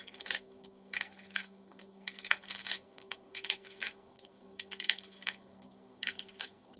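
Small metal screws clicking and clinking in quick, irregular succession as they are worked out of a graphics card's backplate and handled, over a faint steady hum.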